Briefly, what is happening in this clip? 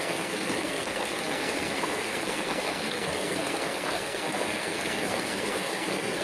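Steady rushing of water flowing in a stream, even and unbroken throughout.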